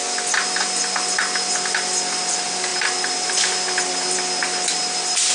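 Scattered light clicks and taps, about eight at irregular moments, from hands working at the base of an open air-conditioner condenser cabinet, over a steady hum.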